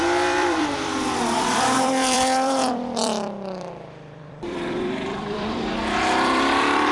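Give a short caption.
Cars accelerating hard past the spectators one after another, engines revving up through the gears with the pitch climbing and dropping between shifts. There are three separate passes.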